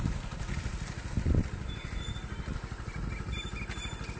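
A small motorcycle engine running steadily at low speed, its firing pulses low and even, with a brief louder burst about one and a half seconds in.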